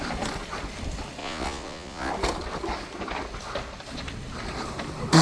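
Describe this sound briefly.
Mountain bike running fast down a rocky trail: knobby tyres rolling over rock and dirt.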